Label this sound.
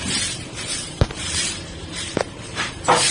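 footsteps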